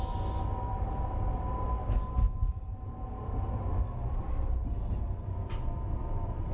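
Chemins de fer du Jura ABe 2/6 electric railcar running on snowy track, heard from inside just behind the driver's cab: a steady low rumble with a constant motor hum. A few sharp clacks from the wheels on the track come about two, four and five seconds in.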